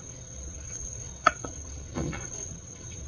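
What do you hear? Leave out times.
Eating sounds as a chicken wing is pulled apart and chewed.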